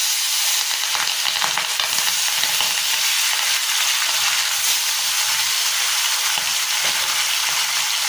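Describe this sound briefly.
Pieces of gurjauli (threadfin) fish frying in hot mustard oil in a kadai.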